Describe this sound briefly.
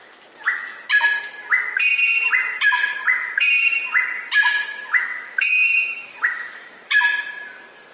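Greater racket-tailed drongo singing.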